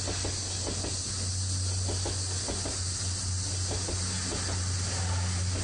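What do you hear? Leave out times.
Train of passenger coaches hauled by a steam locomotive rolling past at a level crossing.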